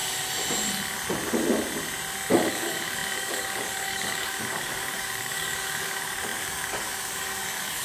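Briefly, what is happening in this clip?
Corded electric hair clipper running steadily with an even motor hum, used clipper-over-comb to cut and taper hair.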